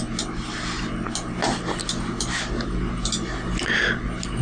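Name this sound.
computer mouse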